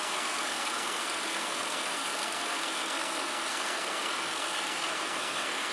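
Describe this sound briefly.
Ship's engine-room machinery running: a loud, steady din of engines, pumps and fans, with several steady humming tones and a high hiss above them.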